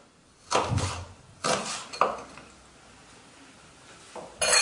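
Kitchen knife chopping spring onion on a wooden cutting board: three chops in the first couple of seconds, then a pause and a short clatter near the end.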